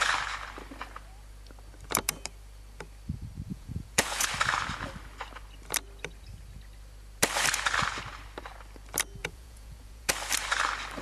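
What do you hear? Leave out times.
Alfa Carbine .22LR revolver-action carbine firing slow aimed shots with high-velocity Sellier & Bellot 38-grain hollow points.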